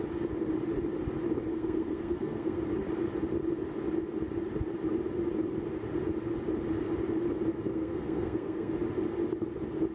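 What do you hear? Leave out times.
Small waste-oil stove built from a fire-extinguisher shell, burning on forced air from a blower pipe: a steady roar of flame and blower with a strong low hum.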